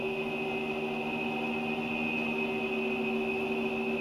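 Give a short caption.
A steady machine hum with a high-pitched whine over it, unchanging throughout.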